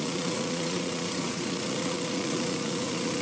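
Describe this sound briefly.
Hurricane 314 stand-on leaf blower running steadily at working speed, its gasoline engine and fan giving a constant drone with a steady whine, blowing leaves.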